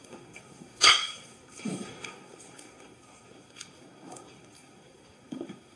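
A dog gives one sharp, high bark about a second in, followed by a weaker, lower sound a second later. A metal spoon clicks lightly on a ceramic plate.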